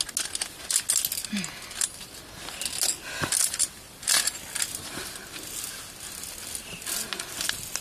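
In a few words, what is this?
carabiner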